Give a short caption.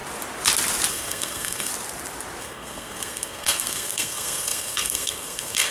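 Dry dead twigs and branches snapping and cracking as someone pushes through a fallen tree's tangle of branches. Several sharp cracks.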